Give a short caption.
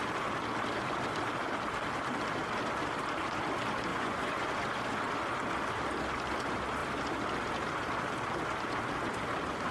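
Steady rain falling: an even hiss of drops with faint scattered ticks of single drops.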